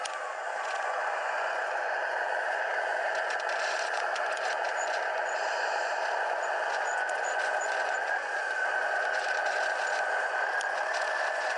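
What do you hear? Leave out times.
Tamiya Scania radio-controlled truck driving, heard from on board.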